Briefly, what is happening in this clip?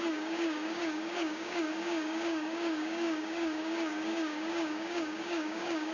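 Bosch VitaBoost MMBH6P6B 1600 W high-speed blender running its automatic soup program, which heats the soup by blade friction. The recording is sped up eightfold, and the motor gives a steady whine that wavers regularly in pitch.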